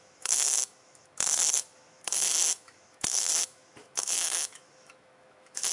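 MIG welder arc crackling in about six short bursts of under half a second, roughly one a second, with a longer pause near the end: the torch trigger pulsed on and off to stitch-weld thin sheet metal into a fish-scale bead.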